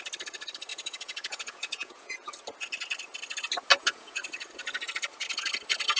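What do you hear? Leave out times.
Scissors cutting through satin fabric: faint, repeated crunching snips of the blades through the cloth, with a few sharper clicks and light rustling of the fabric.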